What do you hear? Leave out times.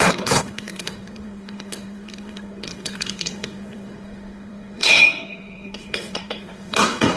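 Clinks, taps and knocks of small metal parts, pot magnets and steel square tubing being handled on a metal workbench as a magnetic welding holder is assembled and fitted to the tubing.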